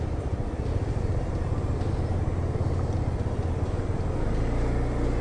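Motorcycle engine running steadily through a deep water crossing of glacier meltwater, with a rushing noise of water and wind over it. The engine note shifts a little past halfway.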